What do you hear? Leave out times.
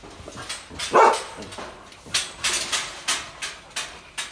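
Young male Rottweiler barking from a metal-barred kennel, asking to be let out to play.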